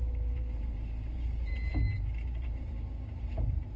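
Nissan Almera GTI's engine running at low revs, heard inside the stripped rally cabin as a steady low rumble. A short high beep sounds about two seconds in, with another starting right at the end, and there are a couple of dull knocks, the loudest one with the first beep.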